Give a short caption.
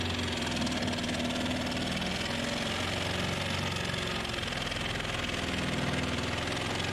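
Jigsaw with its base removed, running steadily as it cuts through a fiberglass sailboat cabin top.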